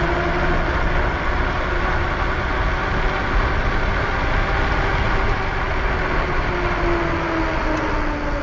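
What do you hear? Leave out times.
Lyric Graffiti e-bike's electric drive whining, its pitch rising as the bike speeds up from near a standstill to about 30 mph.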